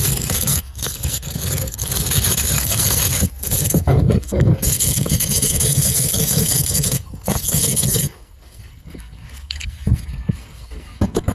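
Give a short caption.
Hand wire brush scrubbing a metal vise body in a rasping scrape.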